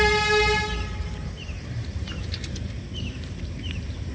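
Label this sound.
vehicle horn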